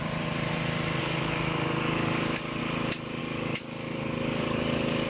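Small petrol engine on a road-work cart running steadily at an even speed, with a few brief knocks around the middle.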